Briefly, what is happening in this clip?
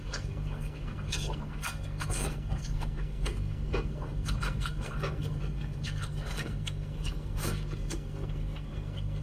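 A person slurping and chewing noodles.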